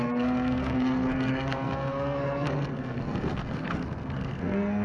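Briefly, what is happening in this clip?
Mazda RX2 rally car's rotary engine revving hard from inside the cabin. The note climbs steadily through the gears and drops sharply several times at gear changes and lifts.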